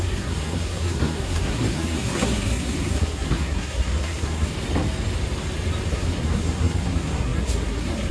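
Bus diesel engine running at low speed, a steady low rumble heard from inside the cabin as the bus rolls slowly across a yard.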